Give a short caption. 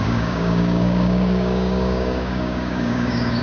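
Road traffic going past: car and motorcycle engines rising and falling in pitch as they pass.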